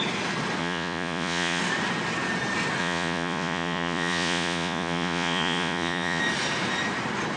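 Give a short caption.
BNSF freight train of covered hopper cars rolling past at a steady pace: a continuous rumble of steel wheels on rail, with brief high-pitched wheel squeals scattered throughout.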